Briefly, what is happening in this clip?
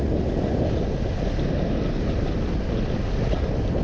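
Wind buffeting the microphone of a camera mounted on a hang glider in flight: a loud, steady low rumble of airflow at flying speed.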